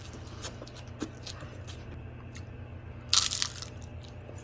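Close-up eating sounds: scattered crackles of chewing and biting, then one loud crunchy bite a little over three seconds in, over a low steady hum.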